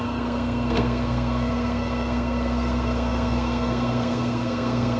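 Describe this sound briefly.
Manual lathe running under power during single-point thread cutting.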